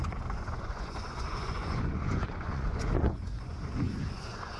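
Wind buffeting the microphone and tyres rumbling over a dirt trail as a Specialized Demo downhill mountain bike descends, with a few sharp knocks from the bike over bumps, one at the start and one about three seconds in.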